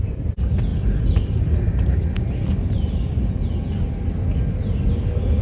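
Wind buffeting the microphone with a low rumble, and a bird singing: short, high chirps that fall in pitch, repeated about twice a second from about half a second in.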